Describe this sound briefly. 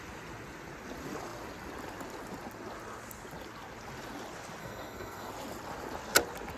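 Gentle sea wash and wind across the microphone.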